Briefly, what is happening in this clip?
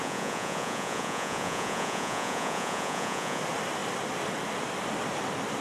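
Ocean surf washing and breaking over volcanic shore rocks, a steady rushing of water.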